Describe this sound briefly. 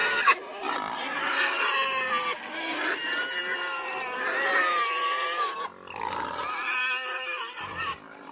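Domestic pigs grunting and squealing almost without a break.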